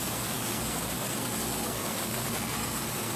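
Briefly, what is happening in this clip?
Kintetsu 50000 series Shimakaze electric train standing at the platform, its onboard equipment and air-conditioning running with a loud, steady drone and hum and a thin high whine.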